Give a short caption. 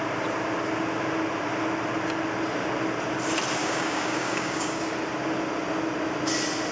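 Winton RD5 CNC coax cable bender working through a rotary-wipe bending cycle on semi-rigid coax: a steady machine hum, with several short hisses of compressed air from its pneumatic cylinders and scattered light clicks as the carriage feeds and the tooling moves.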